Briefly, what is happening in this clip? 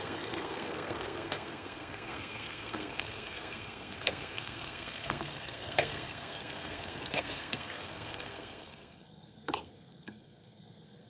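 Chicken masala with vegetables sizzling in a frying pan as it is stirred, with a few sharp knocks of a utensil against the pan.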